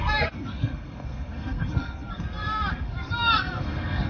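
Distant shouts from footballers on the pitch, a short call near the start and a longer couple of calls later, over low wind rumble on the microphone.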